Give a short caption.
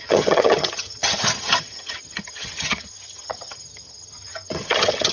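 Shovel scraping and digging into clay soil, with knocks as clods of earth drop into a wheelbarrow, several separate strikes.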